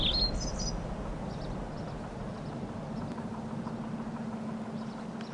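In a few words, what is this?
songbird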